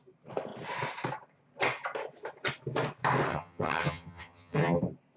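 Trading cards and their packaging being handled and set down on a glass counter: irregular taps, rustles and short slides, starting and stopping throughout.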